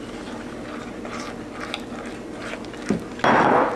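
Soft scraping and light taps of a silicone spatula in a glass mixing bowl as flour is poured onto melted butter and stirred in. A short, louder rush of noise comes about three and a half seconds in.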